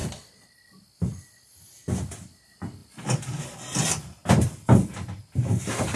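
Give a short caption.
Footsteps and knocks on a wooden shop floor.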